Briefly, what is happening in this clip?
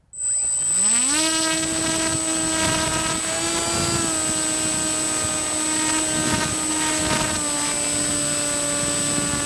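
A Bixler 3's electric motor and propeller, heard close up from a camera on the airframe.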